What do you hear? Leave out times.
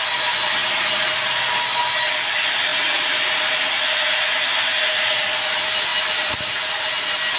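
A large sawmill headsaw running and cutting a dry, very hard bengkirai (yellow balau) log, a steady high whine with a hiss.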